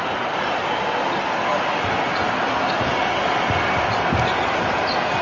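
A basketball bouncing on a hardwood court: a few short thuds, somewhat under a second apart, in the second half, over a steady haze of arena noise.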